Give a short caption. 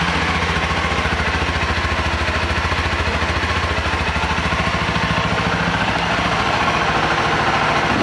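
2017 Honda CBR300R's 286 cc single-cylinder engine, all stock, idling steadily just after being started.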